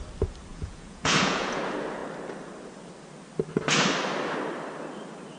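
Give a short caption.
.22 caliber rifle shots, four in all.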